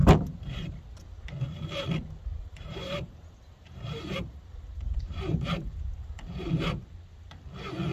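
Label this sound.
file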